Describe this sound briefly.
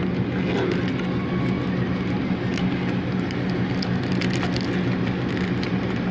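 Split-type air conditioner's outdoor condensing unit running with a steady hum, its compressor and fan on again as the unit is tested after its breaker-tripping fault. Light clicks are scattered through the hum.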